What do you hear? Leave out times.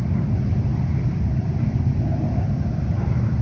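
CSX coal train's loaded coal cars rolling past, a steady low rumble of wheels on the rails.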